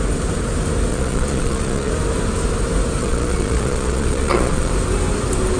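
Steady low rumble of a docked ferry's engines and machinery, with a faint hum running through it. One short sharp squeak comes about three-quarters of the way through.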